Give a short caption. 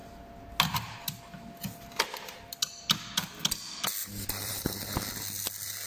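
Stainless steel offcuts being clinked and knocked into place for a fillet joint.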